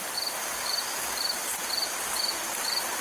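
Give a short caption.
An insect chirping steadily.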